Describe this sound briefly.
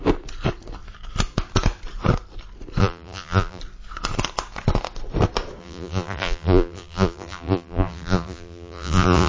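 Crunching and chewing of white, snow-like frosty ice close to the microphone: a steady run of crisp crunches from repeated bites and chews.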